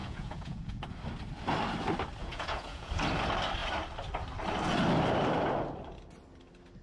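Old corrugated iron roofing sheets being dragged, lifted and flipped over, clattering and scraping in a few noisy bursts, the longest and loudest about five seconds in.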